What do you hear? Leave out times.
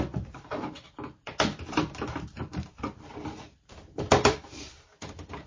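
Small screwdriver clicking and scraping against the plastic back cover of an HP computer as it is worked open, with irregular taps and plastic clicks at uneven intervals.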